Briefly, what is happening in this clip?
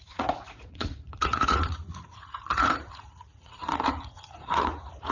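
A person biting and chewing a roasted clay roll.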